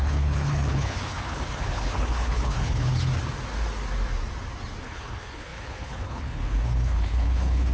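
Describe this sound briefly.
A Casablanca Spirit of Saturn ceiling fan running with four blades, giving a steady rushing hiss of moving air.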